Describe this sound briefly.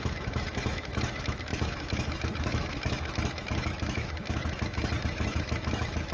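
1999 Harley-Davidson FXSTC Softail Custom's 45-degree V-twin idling, the Harley three-beat (sanbyoshi) lope at a steady level throughout. The idle is super slow, so slow you can't tell whether it will stall or keep running.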